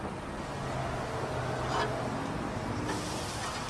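A steady low mechanical hum, like an engine running in the background, with a faint light tick about halfway through as a game hen is set into a wire rack on the grill.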